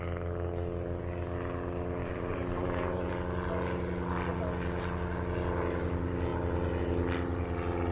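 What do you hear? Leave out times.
Banner-towing single-engine light aircraft, its piston engine and propeller droning steadily as it flies past.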